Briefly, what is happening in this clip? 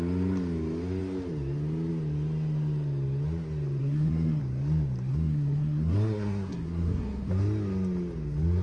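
A side-by-side's engine revving up and falling back in repeated bursts as it crawls over rocks.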